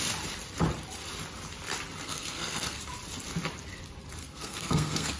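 A clear plastic bag rustling and crinkling as a boxed hamper is slid into it and lifted, with a few sharp knocks about a half, one and a half and four and a half seconds in.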